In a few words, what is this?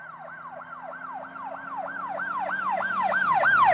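siren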